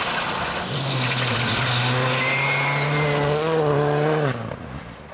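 Škoda Fabia R5 rally car's turbocharged four-cylinder engine running hard as the car passes at speed, a steady high note over tyre and road noise. About four seconds in, the note bends down and drops away sharply as the car goes by.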